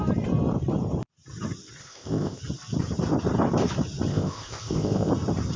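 Strong wind buffeting the microphone in uneven gusts, a loud low rumble with a hiss above it, broken by a brief silent gap about a second in.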